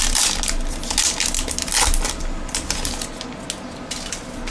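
The wrapper of a 2021 Topps Heritage baseball card pack being torn open and crinkled, with several sharp crackles in the first two seconds or so, then softer rustling as the cards are handled.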